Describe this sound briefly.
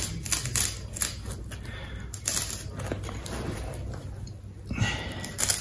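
Utility knife with a fresh blade slicing through worn carpet and its woven backing: faint, scratchy cutting strokes that come irregularly.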